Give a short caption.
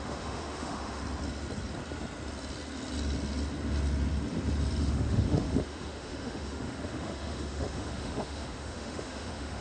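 Heking amphibious excavator's diesel engine running steadily while it digs and moves in mud, with a few knocks from the arm and tracks.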